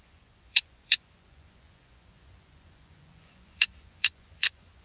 Sound effects > Objects / House appliances
had some drumsticks in the car and messed around with them a bit. recorded on my iPhone in my carmy